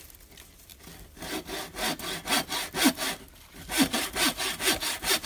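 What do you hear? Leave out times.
A hand saw cutting through a fallen pine limb in runs of quick back-and-forth strokes, stopping briefly between runs.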